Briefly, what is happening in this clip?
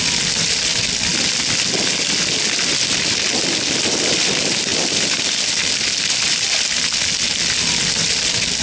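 Ground-level fountain jets splashing onto wet paving: a steady hiss of falling water.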